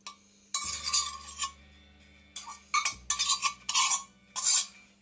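A metal spoon scraping and clinking against a stainless steel bowl as melted chocolate is scraped out of it: about seven sharp clinks and scrapes, irregularly spaced.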